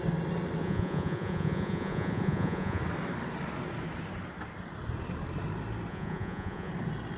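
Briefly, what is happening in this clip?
Diesel machinery engines running steadily under load.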